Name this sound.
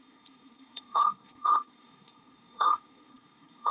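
scanner beep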